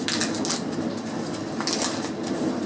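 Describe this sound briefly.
Wax paper wrapper of a 1988 Fleer baseball card pack crinkling and tearing as it is worked open by hand, in irregular short crackles.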